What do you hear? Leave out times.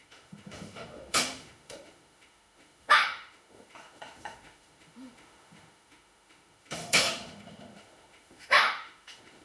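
Lhasa Apso puppy barking at the fireplace screen and tools.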